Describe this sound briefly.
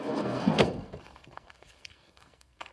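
Parts and storage being handled: scattered single knocks and thunks.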